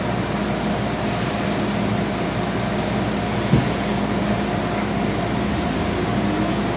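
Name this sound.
subway train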